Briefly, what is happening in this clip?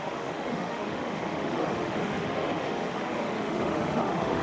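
Jet engine noise from a McDonnell Douglas MD-82 taxiing: its rear-mounted Pratt & Whitney JT8D turbofans make a steady roar with a faint whine.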